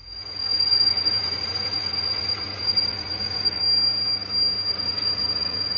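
Myford metalworking lathe running steadily: a motor hum with a thin, high steady whine over it, spinning down and fading out near the end.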